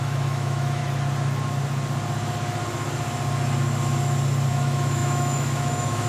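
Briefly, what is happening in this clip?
Double-headed CC 205 diesel-electric locomotives on a long coal train.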